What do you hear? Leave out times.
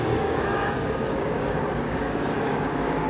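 Several dirt-track stock cars racing around the oval, their engines running hard in a continuous, loud drone that swells and fades as the pack comes past and moves away.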